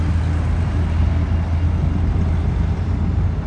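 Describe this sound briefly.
Heavy diesel dump truck engines running steadily at low revs.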